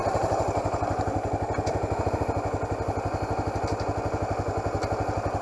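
Honda CB motorcycle engine running at low, steady revs, with an even, rapid pulse of firing strokes.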